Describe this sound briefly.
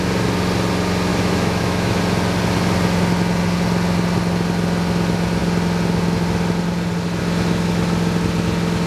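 1992 Chevrolet Corvette V8 revved up from idle and held at a raised, steady engine speed, about 2,400 rpm.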